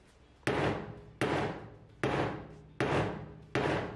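A rubber mallet striking the end of a pointed tool held against a metal hairpin, punching a hole in it: five sharp knocks, about one every 0.8 s, each fading out quickly.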